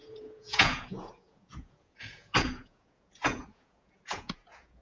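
Kitchen knife chopping red bell pepper on a wooden cutting board: about six sharp knocks of the blade on the board, spaced irregularly about a second apart, two in quick succession near the end, as the pepper is diced into small pieces.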